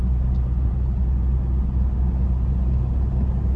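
Hemi-engined truck driving along a road, heard from inside the cab: a steady, loud, low engine and road drone.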